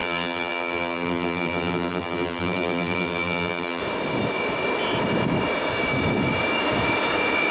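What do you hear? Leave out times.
Antonov An-124's four Progress D-18T turbofan engines running at taxi power, a steady jet rush with several high whining tones.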